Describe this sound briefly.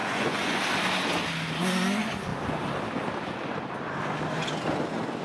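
Rally car engines and tyres on a wet tarmac stage: a classic Ford Escort rally car revs and slides off the road, its tyres hissing through standing water.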